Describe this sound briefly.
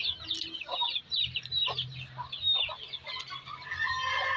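Chickens.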